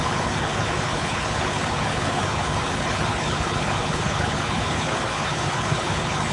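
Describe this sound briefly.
Fire-truck diesel engines idling with a steady low hum.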